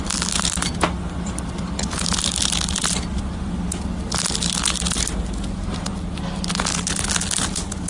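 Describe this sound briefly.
Handheld blow torch flame hissing steadily as it melts a brass padlock.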